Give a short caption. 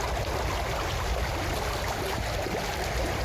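Small brook flowing steadily, an even rush of running water, with a few faint ticks here and there.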